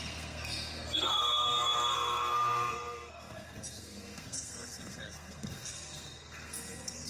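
Gym scoreboard buzzer sounding one steady, loud blast of about two seconds as the game clock runs out, marking the end of the period.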